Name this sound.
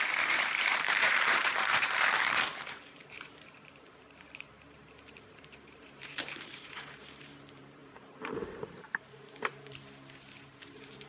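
plastic bag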